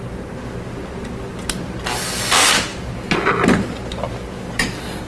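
Metal scroll-saw arm castings being handled and fitted together by hand: a few light clicks and knocks, and a short scraping rub about two seconds in.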